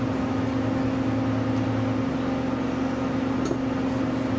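Shop heater running with a steady hum.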